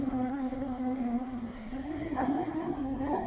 tokyo, airport, terminal 1
in the airports departure duty free zone, then entering and driving with the internal gate shuttle train
international city scapes - social ambiences and topographic field recordings
22 August 2010, ~17:00